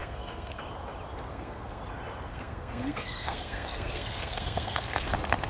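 Footsteps and rustling in long meadow grass as a person and a dog set off walking together, with a run of sharp swishes in the second half. Birds sing faintly in the background.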